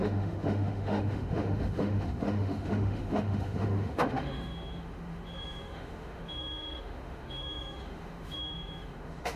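Washing machine drum turning with a steady motor hum and rhythmic thuds about two and a half a second, which stop with a sharp click. Five evenly spaced beeps at one pitch follow, about one a second, the machine's cycle-end signal, then a second click.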